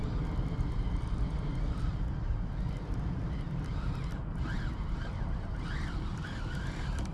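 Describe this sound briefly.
Steady wind rumble and hiss on the microphone.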